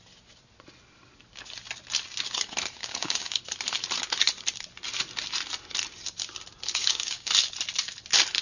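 After a quiet second and a half, the foil wrapper of a football trading card pack crinkles and crackles as hands open it.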